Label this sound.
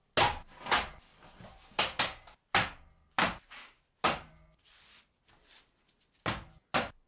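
plywood boards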